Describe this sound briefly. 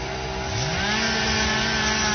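Petrol chainsaws running and revving as carvers work wood, more than one at a time, the engine pitch dipping and climbing back up again and again. The mix shifts abruptly a few times.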